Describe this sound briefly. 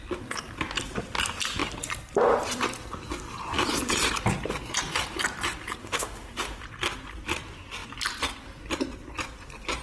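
Close-miked eating sounds: chewing and biting into a samgyetang meal, with many short, sharp smacks and clicks and a few louder brief mouth sounds.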